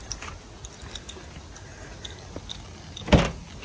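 A car door being unlatched and opened: a sharp clack about three seconds in, followed by a smaller knock, over faint clicks and rustling.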